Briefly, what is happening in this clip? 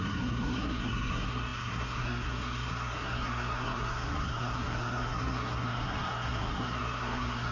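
2015 Goodman GSZ14 heat pump outdoor unit running in its defrost cycle, giving a steady low hum with fainter steady higher tones above it.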